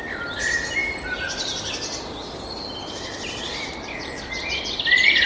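Several songbirds chirping and trilling over one another, growing louder about five seconds in.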